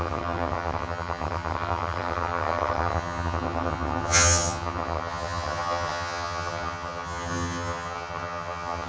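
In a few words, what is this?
tyre valve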